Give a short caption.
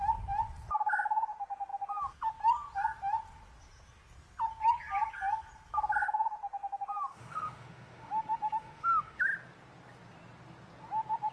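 Indian scimitar babbler calling: repeated phrases of short, clear, hooked notes, some higher, with now and then a longer wavering note.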